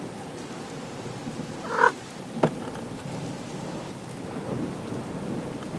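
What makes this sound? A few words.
thunderstorm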